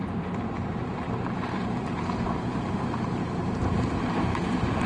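Steady wind noise on the camera microphone, an even hiss and rumble with a few faint ticks.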